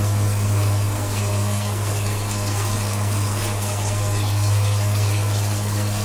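A steady low electrical hum with an even hiss behind it, unchanging throughout.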